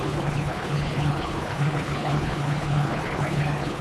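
Outdoor field ambience: a low hum that breaks off and resumes every half second or so, with faint, short, high chirps scattered through it.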